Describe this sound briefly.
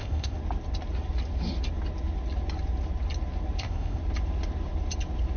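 Chopsticks clicking irregularly against a stainless steel lunch container, over the steady low hum of a truck's engine idling, heard inside the cab.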